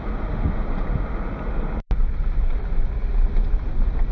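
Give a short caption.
Road and wind noise of a moving vehicle heard from the cabin, a steady low rumble with wind buffeting the microphone.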